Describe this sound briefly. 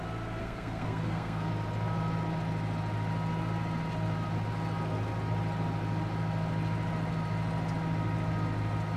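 Tractor engine running steadily under load, heard from inside the cab, while it pulls a Gehl round baler.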